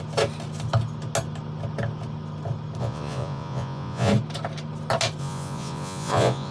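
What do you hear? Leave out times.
Metal clicks and clinks of circlip pliers working the bearing circlip out of a Denso smog pump housing.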